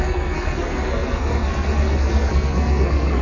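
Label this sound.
loader engine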